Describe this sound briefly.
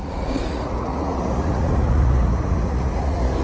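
A car driving slowly past close by.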